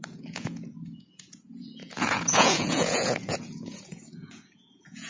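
Plastic wrapping rustling and crinkling as it is pulled off a shipped bird cage, loudest for about a second and a half in the middle, with a few light clicks in the first second or so.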